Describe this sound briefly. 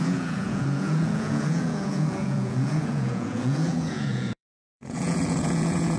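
Nissan Silvia drift car's engine being revved over and over, the pitch rising and falling in quick blips with a few held revs.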